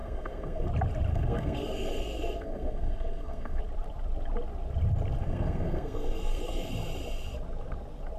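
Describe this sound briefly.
Scuba diver breathing through a regulator underwater.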